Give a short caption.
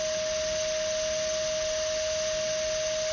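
Sound-design drone: one sustained steady tone over a constant hiss.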